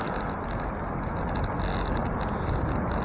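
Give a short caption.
Steady rolling noise of a bicycle on a city street, picked up by a camera mounted on the bike: road and tyre rumble, with a high, patchy rattle that comes and goes.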